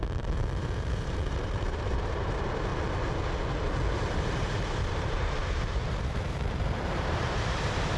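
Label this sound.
rocket engine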